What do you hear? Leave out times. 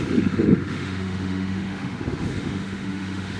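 Kubota DC70 combine harvester's diesel engine running at a steady working speed with a constant hum as the machine cuts and threshes rice.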